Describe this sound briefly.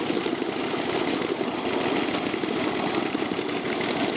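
Live steam scale model of East Tennessee & Western North Carolina Railroad locomotive #12 running at speed, heard from on board: a steady, loud running noise of the working engine and its wheels on the rails.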